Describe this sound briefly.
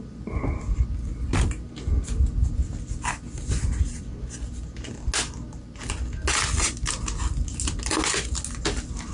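A Bakugan trading-card booster pack's wrapper being torn open by hand. It crinkles and rips in irregular bursts.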